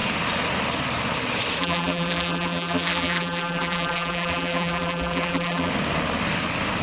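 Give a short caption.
UH-60 Black Hawk helicopter running on the ground with its main and tail rotors turning: a loud, steady mix of twin turboshaft engine whine and rotor noise.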